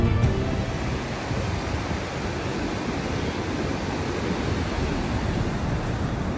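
Ocean surf breaking and washing up a flat sandy beach, a steady rushing noise, with wind on the microphone.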